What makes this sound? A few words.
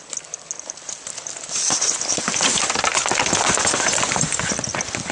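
horse hooves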